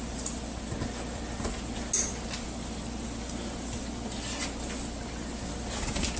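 Light clicks and scuffles of a dog and a cat playing over a toy on a hard floor, with one sharp click about two seconds in and a few low thumps near the end, over a steady low hum.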